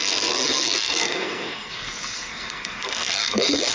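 Spinning fishing reel being cranked as a hooked bass is reeled in, the reel's mechanism whirring and clicking. Near the end the fish splashes at the surface.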